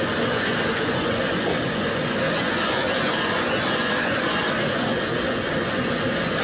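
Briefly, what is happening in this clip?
Restaurant gas wok burner running at high flame, a steady loud rush, with food sizzling in the wok as it is stirred and tossed with a ladle.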